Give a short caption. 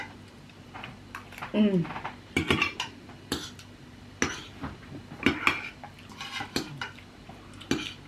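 Metal spoons clinking and scraping against bowls while two people eat, in scattered irregular clicks and short scrapes.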